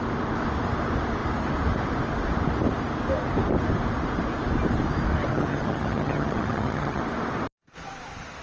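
Steady low rumble of an idling vehicle engine with a faint steady hum and a couple of light knocks; a little over seven seconds in it cuts out and gives way to a quieter steady hiss of wind.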